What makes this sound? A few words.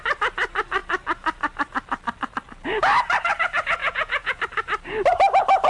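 laughter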